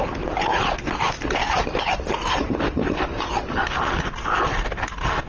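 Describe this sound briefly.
Crushed ice being bitten and chewed close to the microphone: a dense run of quick, irregular crunches and crackles.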